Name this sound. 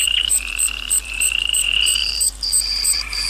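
animal calls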